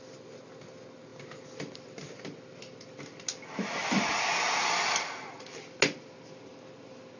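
Handheld hair dryer switched on and blowing for about a second and a half, then cut off. About a second later comes a single sharp knock, the loudest sound here.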